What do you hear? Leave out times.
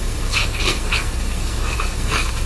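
Soft, irregular scratching and rubbing of a liquid glue pen's tip worked over a square of cardstock, with light paper handling, over a faint low hum.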